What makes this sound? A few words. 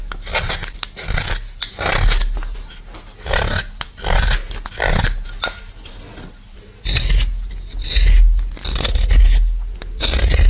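wood carving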